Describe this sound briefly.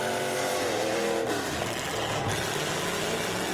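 Several demolition derby cars' engines revving up and falling back over and over as the cars ram and manoeuvre, their pitches rising and falling across one another.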